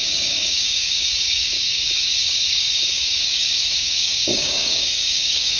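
Steady, high-pitched drone of a chorus of forest insects, cicadas or crickets, running on without a break.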